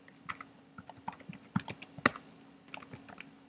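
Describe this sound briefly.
Typing on a computer keyboard.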